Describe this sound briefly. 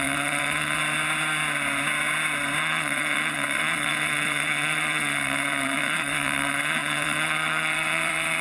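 Yamaha YZ85 single-cylinder two-stroke engine in a 1994 Honda RS125 road racer, held at high revs at speed on track.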